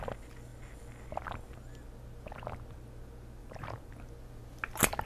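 Water gulped from a plastic bottle: five swallows, a little over a second apart, close to the microphone, with a sharper click near the end.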